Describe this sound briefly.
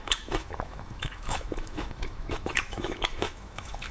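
Close-miked mouth sounds of a person chewing and biting soft braised pork belly (hong shao rou). Many short, irregular clicks and smacks follow each other without a break.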